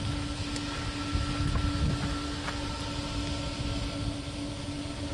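Jet engines of a taxiing twin-engine widebody airliner running at idle: a steady whine with two held tones over a rushing hiss. Irregular low rumbles come and go, strongest about two seconds in.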